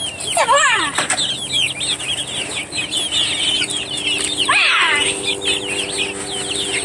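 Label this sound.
chickens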